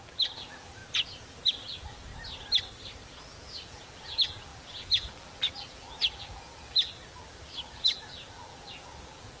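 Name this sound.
weaver bird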